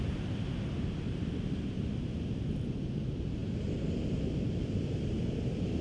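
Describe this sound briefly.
Ocean surf washing onto a sandy beach, with wind buffeting the microphone as a heavy low rumble.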